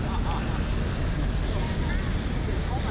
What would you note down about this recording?
in the Park, The elderly and children, Traffic Sound, Bird calls